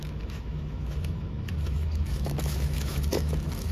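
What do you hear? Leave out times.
Packaging being unwrapped by hand. A plastic-wrapped parcel is torn open and crinkled.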